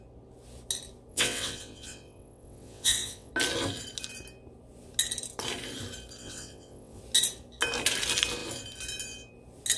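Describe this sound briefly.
Dark-roasted coffee beans stirred in a cast iron skillet with a wooden spatula: the beans rattle and clink, and the spatula scrapes and knocks on the pan in irregular bursts with short pauses between.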